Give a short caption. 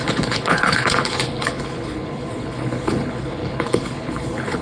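Plastic packaging crinkling and rustling as it is handled.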